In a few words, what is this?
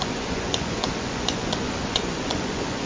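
computer mouse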